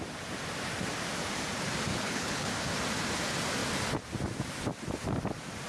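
Force-9 storm waves breaking on a rocky shore: a loud, steady wash of churning foam and water spilling off the rocks. In the second half, wind gusts buffet the microphone.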